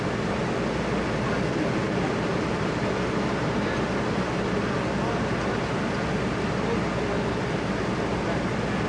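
Steady, even rushing noise of wind and surf, with no single sound standing out.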